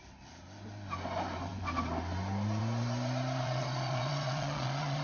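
Fiat Uno's engine revving up and held at high revs while its front tyres spin on wet asphalt with a steady hissing squeal. The revs climb from about a second in and level off about halfway through.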